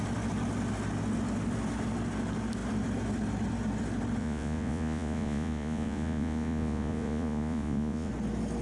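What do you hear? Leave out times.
CAT Challenger SP115B self-propelled swather's CAT diesel engine running steadily as the machine drives.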